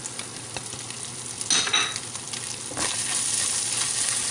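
Shredded carne de sol sizzling in a hot pot with butter, onion and garlic, just seasoned with paprika and crushed red pepper. A couple of sharp knocks come a little under halfway, then stirring with a wooden spoon makes the sizzle louder from a bit past the middle.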